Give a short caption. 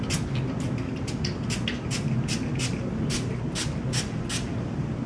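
Small pump spray bottle of Liquid Ass fart spray being squirted in a quick series of short spritzes, over a low room hum.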